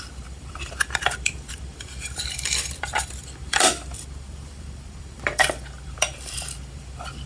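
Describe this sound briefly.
Sequins and glitter poured from small containers into a hand and onto slime, making scattered rustling and light clicking. Two much louder sharp clicks stand out among them.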